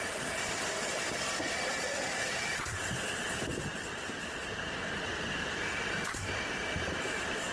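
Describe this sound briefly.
Steady machine running noise with a high whine, and scattered sharp knocks of wooden pieces being fitted into a wooden frame.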